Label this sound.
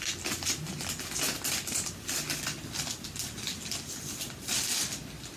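plastic packet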